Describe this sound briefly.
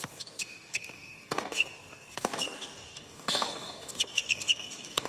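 Tennis rally on a hard court: a ball struck back and forth by racquets.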